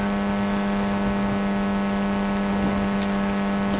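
Steady electrical mains hum with a buzzy stack of overtones, unchanging throughout.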